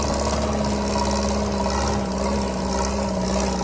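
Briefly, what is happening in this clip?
Off-road vehicle's engine running steadily under way on a rough dirt track, a constant low drone.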